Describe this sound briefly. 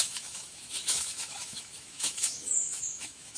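Leaves rustling and a scatter of sharp snaps and knocks of wood as a thin sapling is pulled, broken and trimmed into a pole with a machete.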